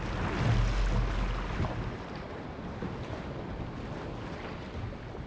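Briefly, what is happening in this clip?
Sea water rushing and splashing around a paddled inflatable kayak.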